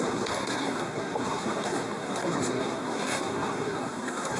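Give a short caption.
Metal spoon scraping and clinking against the inside of a steel stew can as stew is scooped out and eaten straight from the can, in short irregular clicks over a steady background hum.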